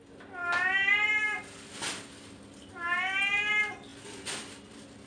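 Domestic cat meowing loudly for food, two long meows about two seconds apart, each rising in pitch and then holding.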